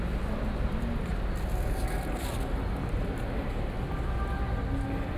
Jinan Rd., Taipei City - Sit still
Walking through the site in protest, People and students occupied the Legislative Yuan
Binaural recordings